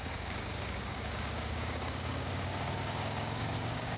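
Harley-Davidson Road Glide's V-twin engine running at low revs as the bike rides along, a steady low throb that rises a little in the middle and eases near the end, over wind and road noise.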